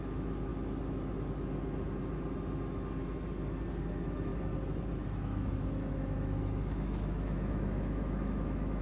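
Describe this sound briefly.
Dynapac SD2500CS asphalt paver's diesel engine running steadily at idle.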